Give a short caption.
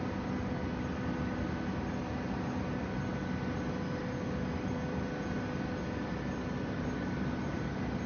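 Hydraulic horizontal baler running.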